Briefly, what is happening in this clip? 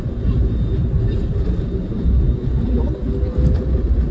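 Road and engine noise heard inside a moving car's cabin: a steady low rumble of tyres and engine as the car drives along.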